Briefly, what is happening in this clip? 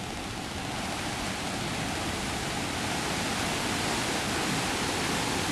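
Muddy floodwater of a storm-swollen river rushing through the arches of a stone bridge.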